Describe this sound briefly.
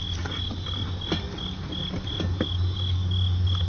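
Crickets chirping in a steady, evenly pulsed train.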